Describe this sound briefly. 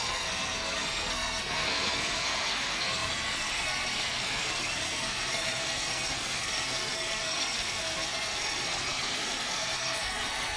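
Sawmill's vertical band saw running steadily as it saws a large red meranti log, a dense, even mechanical din.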